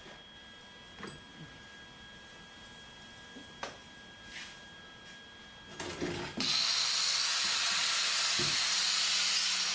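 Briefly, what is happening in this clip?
A few light knocks as tools are handled.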